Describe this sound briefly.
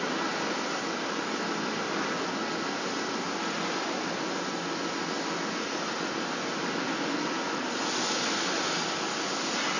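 Large CNC gantry plasma cutter cutting steel plate.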